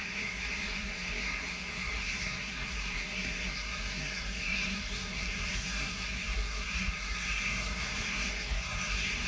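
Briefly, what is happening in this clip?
Snowmobile engine running at a steady cruising speed.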